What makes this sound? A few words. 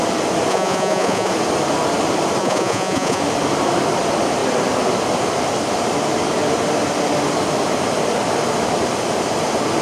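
train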